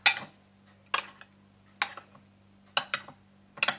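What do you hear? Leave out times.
A metal spoon knocking and clinking against a bowl as salt and crushed black pepper are mixed into prawns.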